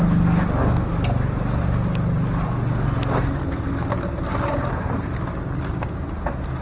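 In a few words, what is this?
engine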